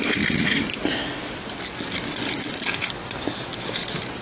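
Handling sounds from a small plastic multitester case while its battery compartment is cleaned out: scattered light clicks and taps, with faint scraping in the first second or so.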